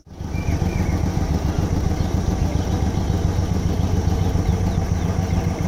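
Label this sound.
level crossing alarm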